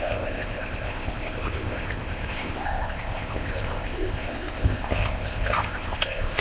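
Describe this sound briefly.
A shallow stream runs over rocks as a steady rush of water.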